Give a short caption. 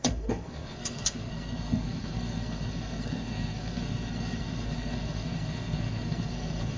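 Small metal lathe running with a steady hum, broken by sharp metallic clunks as tools on the turret are brought up to a small stainless steel screw.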